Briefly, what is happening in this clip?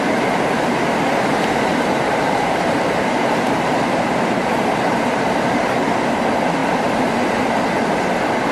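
Passenger train running, heard from inside the carriage: a steady rumble of wheels on the track.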